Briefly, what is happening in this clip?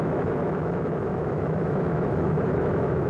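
Steady, unbroken roar and rumble of Kilauea in violent eruption, its lava fountains and flows, heard on an old mono 16mm film soundtrack.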